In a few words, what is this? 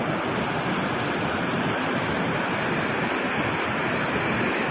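dam spillway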